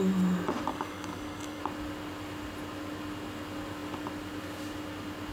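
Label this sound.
room tone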